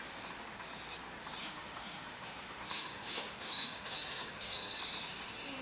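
Rhodesian Ridgeback whining in a string of short, high-pitched whines, about two a second, with the last few lower and drawn out. The whining is begging, set off by the smell of ground beef cooking.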